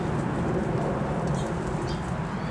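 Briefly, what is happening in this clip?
Small songbirds giving many short, high chirps scattered through, over a louder steady low rumble.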